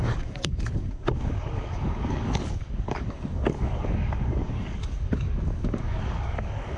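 Stunt scooter riding on skatepark concrete: a steady low rumble of the wheels rolling, with scattered sharp clicks and knocks from the scooter.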